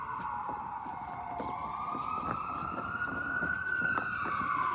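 A wailing siren, its pitch sliding slowly down and then up again in long sweeps, with a few faint knocks underneath.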